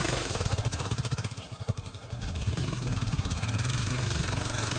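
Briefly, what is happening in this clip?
Dirt bike engine running and revving.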